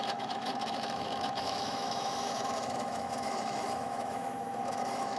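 Drill press motor running steadily with a constant whine, its bit boring down into a hardwood block and cutting out chips.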